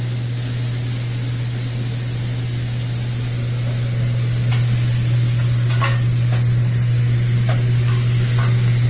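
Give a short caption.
Vegetables sizzling and hissing on a steel teppanyaki griddle as the hibachi chef stirs them with metal spatulas.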